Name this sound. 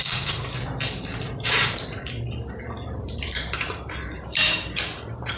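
food mixing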